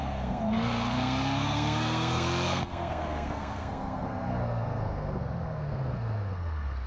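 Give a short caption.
Chevrolet C7 Corvette Grand Sport's 6.2-litre LT1 V8 heard at the tailpipes through its stock NPP dual-mode exhaust while driving, in several short spliced runs. The engine pitch rises as the car accelerates and falls as it lets off.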